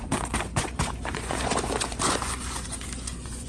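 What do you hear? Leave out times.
Paper flour bag crinkling and rustling as it is shaken empty over a plastic mixing bowl.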